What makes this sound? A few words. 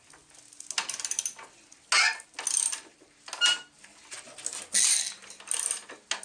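ratchet wrench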